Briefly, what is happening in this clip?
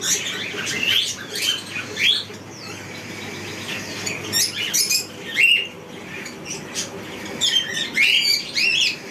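Many caged pet birds, cockatiels among them, chirping and squawking in quick, overlapping calls throughout, over a faint steady low hum.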